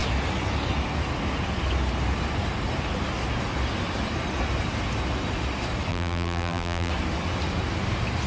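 Steady low rumbling din of a busy market, with no single event standing out.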